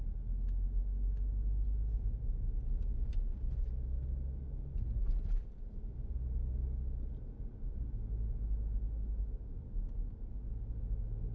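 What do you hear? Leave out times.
Steady low rumble of engine and road noise heard from inside a moving car.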